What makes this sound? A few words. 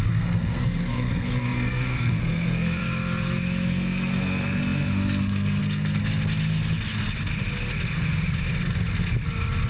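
race car engine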